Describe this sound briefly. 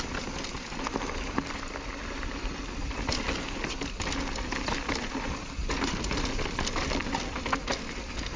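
On One Scandal hardtail mountain bike riding fast down a loose dirt and stony trail: continuous tyre rolling noise with many small knocks and rattles as the bike goes over stones and bumps.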